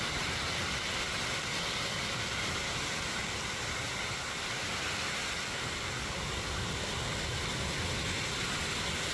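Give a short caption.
Sea waves surging against and washing over shoreline rocks: a continuous rushing surf with swells rising and falling, heavy in the low rumble.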